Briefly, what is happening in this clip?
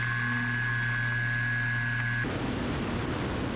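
Geiger HPD20 electric motor and propeller of an ANT-E trike spinning up.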